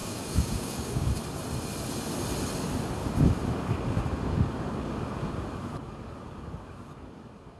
A protective fence was mounted around a very slow going construction site. On windy days the fence ripples and rattles along its posts and sounds like a thousand chimes echoing.
Eastern Ontario, Ontario, Canada